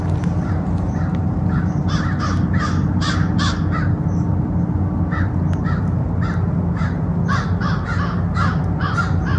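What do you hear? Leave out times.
Crows cawing repeatedly over a steady low hum.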